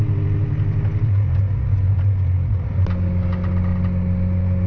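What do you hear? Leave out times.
Diesel engine of heavy harvest machinery running steadily with a deep hum, its tone shifting a few times along the way.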